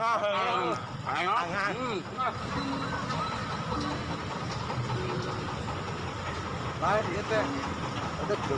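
Men's voices over a steady low mechanical rumble, like an engine running, that carries on under and between the talk.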